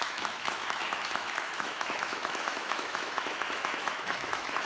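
Audience applauding steadily, with one nearby pair of hands clapping in a quick, even rhythm above the rest.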